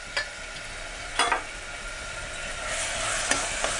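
Chopped onions sizzling in hot oil in a pressure cooker, with a metal spoon scraping and knocking against the pot as they are stirred. There are several sharp knocks, the loudest about one and a half seconds in, and the sizzle grows louder near the end.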